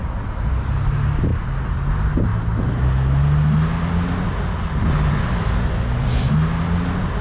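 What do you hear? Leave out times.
A motor vehicle's engine running.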